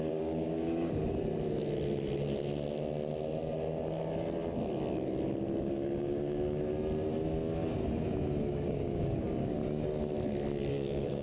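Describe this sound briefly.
Racing pit bike's single-cylinder engine, heard from on board, revving up and dropping back again and again as the rider accelerates out of and brakes into the corners. Wind noise runs underneath.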